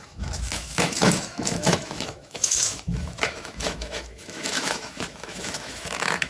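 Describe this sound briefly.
Smartphone box packaging being torn open and crinkled by hand, plastic wrap and cardboard rustling in irregular bursts with sharp clicks.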